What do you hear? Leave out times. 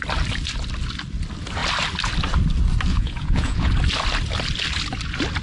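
Barefoot footsteps squelching and splashing through wet mud and dry rice stubble, with crackles of straw underfoot. Wind buffets the microphone with a low rumble.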